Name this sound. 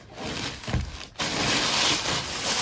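plastic bag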